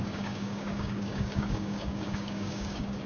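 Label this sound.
handling noise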